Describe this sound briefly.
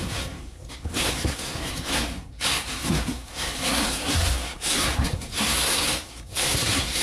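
Handling noise from a Balenciaga Triple S sneaker turned in the hands close to the microphone: irregular rubbing and rustling scrapes on the mesh and leather.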